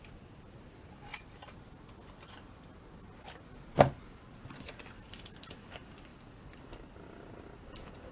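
Scattered light clicks and taps of craft supplies and card being handled on a desk, the sharpest about four seconds in, with a quick run of small clicks a second later.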